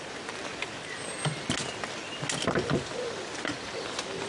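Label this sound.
air rifle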